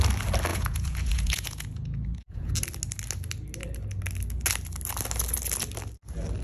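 Foil-lined plastic snack wrappers crinkling as hands sort through a pile of Chocolatos wafer-roll packets. Then one packet is torn open and its wrapper pulled apart, giving a dense burst of crackling about halfway through.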